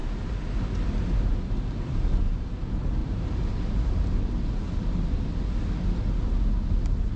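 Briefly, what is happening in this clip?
Steady in-cabin road noise of a car driving on a wet road in rain: low rumble of the engine and the tyres on the wet pavement.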